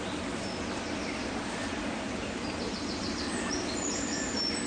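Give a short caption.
Steady rush of a small river's flowing water.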